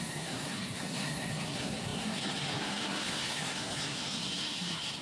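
Small kiddie roller coaster train running along its steel track past the camera: the hiss and rattle of its wheels on the rails swells from about two and a half seconds in and fades near the end. Under it runs a steady low machine hum.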